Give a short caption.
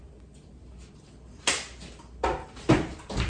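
A run of sudden knocks and thumps.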